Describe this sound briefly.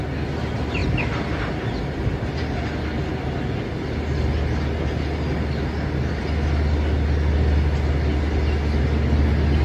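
Freight train of covered goods wagons rolling past: a steady low rumble of wheels running on the rails.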